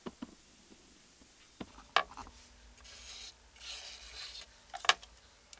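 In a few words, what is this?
marker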